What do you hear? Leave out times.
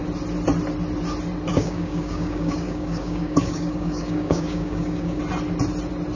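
Hands kneading squash and glutinous rice flour dough in a stainless steel bowl, giving scattered soft knocks and taps against the metal.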